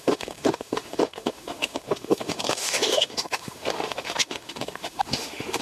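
Close-up eating sounds: biting, crunching and chewing through a chocolate-glazed donut and chocolate-dipped strawberries crusted with crushed nuts, a dense run of crisp crackling bites.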